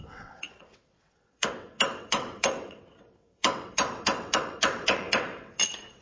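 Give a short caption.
Hammer striking a steel chisel held against a trailer axle's spindle nut and lock washer, bending a washer tang over onto a flat of the nut to lock the bearing adjustment. A single hit comes first.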